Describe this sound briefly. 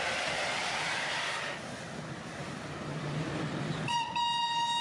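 Steam train rumbling and clattering past on the rails.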